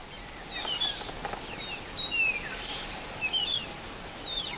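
Birds calling, several short falling whistled notes every second or so, over a faint steady hiss of bush ambience.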